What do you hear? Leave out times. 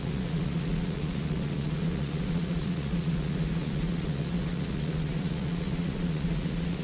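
Sling 2 light aircraft's Rotax 912 engine and propeller droning steadily in level cruise, heard from the cockpit as a constant low hum under an even hiss.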